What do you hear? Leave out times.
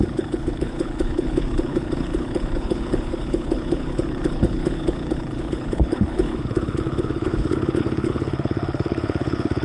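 Dirt bike engine running on a rough, rocky trail, its pitch rising and falling with the throttle.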